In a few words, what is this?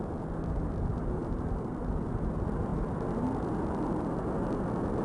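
wind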